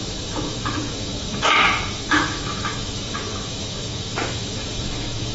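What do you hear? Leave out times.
Small screwdriver and screws clicking and tapping against an acrylic sheet, as an Arduino board is screwed down by hand: a few faint, scattered clicks.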